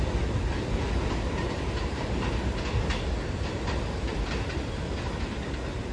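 R46 subway train running along an elevated steel track as it pulls away, with a steady rumble and irregular clicks of the wheels over rail joints.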